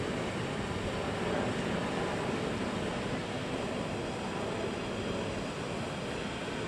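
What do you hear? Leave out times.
Freight train of container and tank-container wagons rolling past, a loud, steady rumble and rattle of steel wheels on rails.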